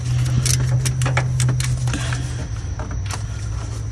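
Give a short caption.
Scattered metallic clicks and knocks of a wrench working a 10 mm bolt deep in an engine bay.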